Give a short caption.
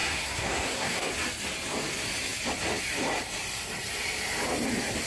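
High-pressure washer jet spraying water onto a truck trailer: a loud, continuous hiss with spatter that surges and shifts as the jet moves across different surfaces.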